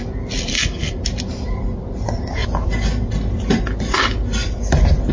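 A spoon scraping and clinking against a stainless steel bowl as a wet pet-food mixture is scooped out and dropped into pet bowls. A few scattered short scrapes and clinks, the loudest about four seconds in.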